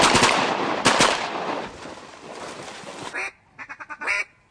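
A rapid volley of several shotguns firing together at ducks over a pond: a cluster of blasts at the start and another about a second in, the reports echoing and fading over the next second. Near the end come a few short duck quacks.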